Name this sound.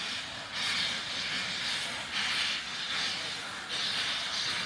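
steam locomotive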